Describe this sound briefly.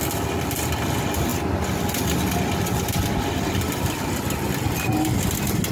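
Stick arc welding on a truck's steel front bumper: the arc's crackling, frying hiss in stretches, over a steady low hum.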